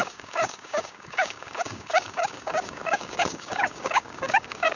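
A man's voice counting, sped up to a high, squeaky chipmunk pitch: a quick run of short clipped words, about four a second, with light clicks among them.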